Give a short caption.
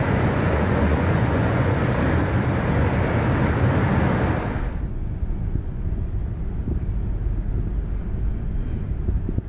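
Steady airport ambient noise.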